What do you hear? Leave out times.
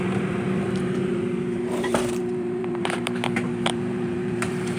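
Steady low electrical hum from an appliance.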